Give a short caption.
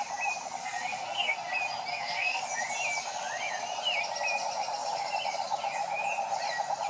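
Cane toad calling: one long, unbroken low trill of fast pulses at a steady pitch, given with its vocal sac puffed out. Birds chirp and whistle higher above it.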